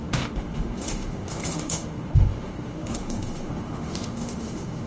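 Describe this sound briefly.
Handling noises on a workbench: scattered clicks, taps and short scrapes.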